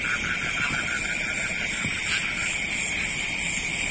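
Night chorus of insects: a steady, high, rapidly pulsing trill with a second, lower steady note beneath it.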